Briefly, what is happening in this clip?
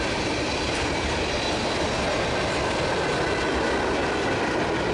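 Freight train tank cars rolling past at close range: a loud, steady rumble and clatter of steel wheels on rail, with faint high-pitched squealing tones from the wheels.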